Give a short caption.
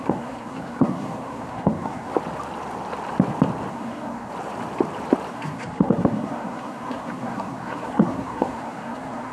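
Aerial firework shells bursting.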